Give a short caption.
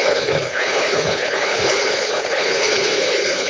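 Electric hand mixer running steadily, its beaters whipping a stick of softened butter in a bowl.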